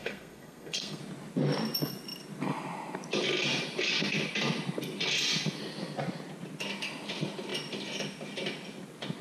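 Steel bolts, washers and the metal carrier frame clinking and scraping as they are handled, a long bolt being pushed through the frame and its spacer tube. Several louder scrapes come from about three to five and a half seconds in.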